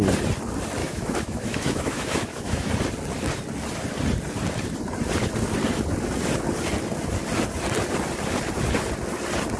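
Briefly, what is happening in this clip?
Wind buffeting the microphone of a phone taped to the rider's chest as a mountain bike is ridden, with tyre rumble and frequent small knocks from the bike over the road and paving.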